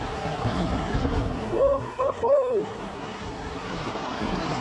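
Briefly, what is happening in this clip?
Rushing whitewater of a small river rapid as a kayak is paddled down through it. A few short pitched sounds that fall in pitch cut through it.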